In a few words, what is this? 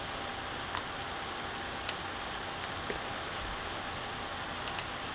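computer mouse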